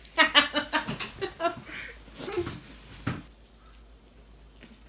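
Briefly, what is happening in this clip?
Women laughing.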